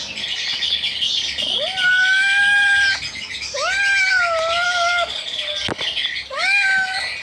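Domestic calico cat meowing three times, drawn-out calls that rise at the start and then hold, the first two long and the last short: a female in heat calling to mate. A sharp click sounds a little over five and a half seconds in, over a steady high background hiss.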